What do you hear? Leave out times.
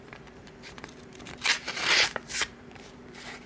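A freshly sharpened bevel-edge chisel slicing through a held sheet of paper, a test of the edge's sharpness.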